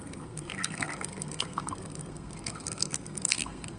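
Blue Powerade poured from a plastic bottle into a glass full of ice cubes, the liquid trickling and splashing over the ice. Scattered small clicks and pops run through the pour, a few louder ones near the end.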